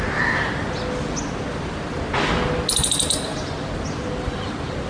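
A small bird's quick, high chattering call, a rapid run of about eight notes lasting half a second, about three seconds in, over steady outdoor background noise.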